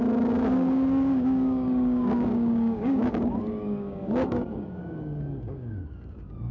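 A vehicle engine cuts in suddenly, held at high revs with two quick blips near the middle, then the revs fall away as it slows.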